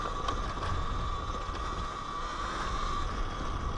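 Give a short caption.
Talaria Sting R MX4 electric dirt bike under way on a dirt trail: a steady high whine from the electric drive over rumbling wind and tyre noise.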